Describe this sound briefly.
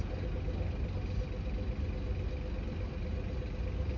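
Steady low rumble of city traffic.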